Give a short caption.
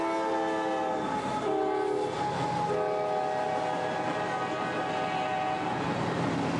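CSX freight train passing: the lead diesel locomotive's air horn sounds a chord in a few blasts.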